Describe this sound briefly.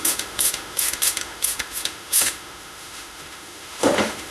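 Metal lathe spinning a drill-rod bar while a knurling tool's wheels roll a diamond knurl into it.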